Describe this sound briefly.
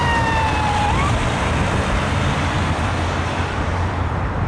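A departing fire engine and heavy rescue unit on blue lights.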